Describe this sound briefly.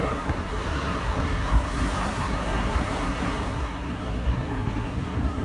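Car driving on a highway, heard from inside the cabin: steady road and engine noise.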